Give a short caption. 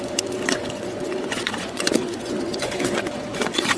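Light, irregular clicks and taps of thin plywood case panels being handled and pressed together, tab into slot, around a small circuit board. A faint steady two-tone hum runs underneath.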